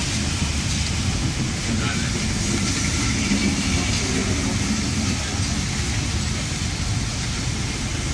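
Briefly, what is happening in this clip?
Passenger coaches rolling past along a station platform: a steady rumble of wheels on the rails.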